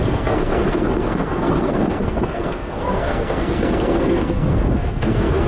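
Wind rushing over the microphone and rumble from an electric dirt bike ridden along a bumpy dirt trail, with scattered short rattles and knocks from the bumps.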